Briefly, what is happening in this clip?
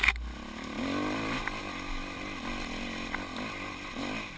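Off-road motorcycle engine running on a rough dirt trail, its pitch rising and falling with the throttle.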